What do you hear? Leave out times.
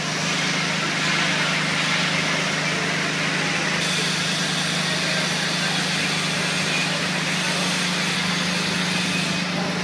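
Railway station concourse ambience: a steady low hum under an even wash of crowd noise.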